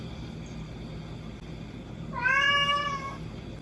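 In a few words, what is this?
cat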